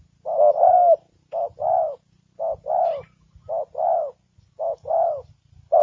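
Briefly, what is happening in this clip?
Spotted dove cooing.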